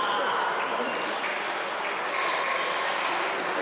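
Table tennis balls ticking irregularly off bats and tables, with a steady murmur of many voices behind.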